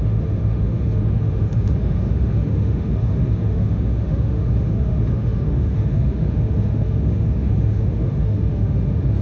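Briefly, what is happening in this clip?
Loud, steady cabin noise inside an Embraer 175 jet airliner on descent: its General Electric CF34 turbofan engines and the airflow make a constant low rumble, with a faint steady hum over it.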